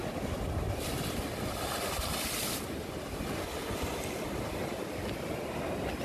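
Sea waves breaking and washing against a seawall, with a louder surge of surf hiss from about one to two and a half seconds in. Wind rumbles on the microphone.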